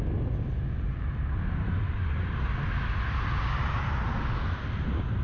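Wind buffeting the microphone while cycling, a steady low rumble, with the noise of passing road traffic swelling to a peak about three and a half seconds in and then fading.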